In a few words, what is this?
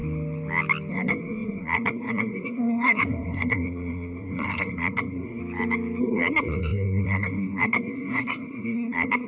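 frog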